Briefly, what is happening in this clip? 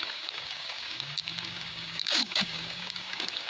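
Light rain pattering steadily on leaves and soil.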